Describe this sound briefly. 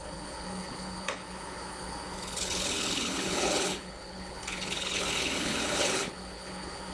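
Wood lathe motor running steadily with a low hum and a faint high whine.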